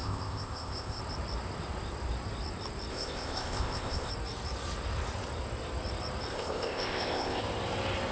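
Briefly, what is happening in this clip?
Outdoor ambience.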